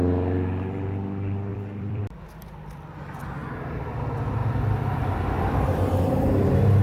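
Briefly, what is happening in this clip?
Car engines revving hard as several cars drive past one after another on a twisting road, the engine note climbing and falling as they accelerate and go by. The sound cuts off abruptly a few times between passes.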